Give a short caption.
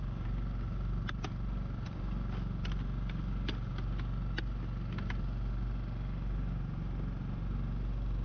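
Small boat's outboard motor running steadily at trolling speed.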